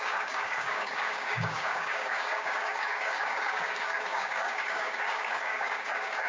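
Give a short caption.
Large audience clapping steadily in a standing ovation, many hands at once making a dense, even crackle.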